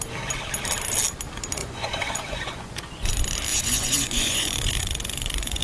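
Spinning reel being cranked fast, its gears and bail giving a light rapid ticking and rattle while a hooked bass is reeled in. There is a louder bump a little over three seconds in.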